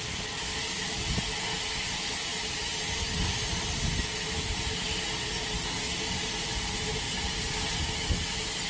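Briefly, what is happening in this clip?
Bulleid Battle of Britain class steam locomotive 34067 Tangmere standing with steam hissing steadily, over an uneven low rumble.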